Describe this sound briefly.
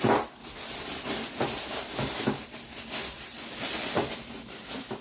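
Off-microphone rummaging and handling.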